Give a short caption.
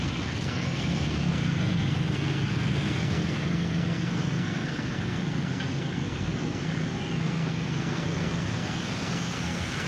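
A steady low mechanical hum over constant background noise.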